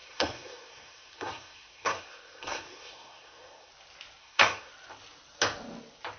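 A spoon stirring paneer cubes into thick masala gravy in a metal pan, with irregular scrapes and knocks against the pan about once a second. Under them is the faint sizzle of the masala frying in the ghee it has released.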